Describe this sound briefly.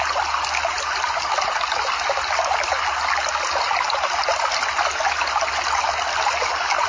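Steady running water, like a trickling stream.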